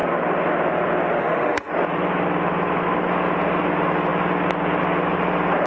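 Steady drone of a light single-engine airplane's engine and propeller in cruise flight, heard inside the cockpit. It jumps louder at the very start, with a sharp click about one and a half seconds in and a few clicks near the end.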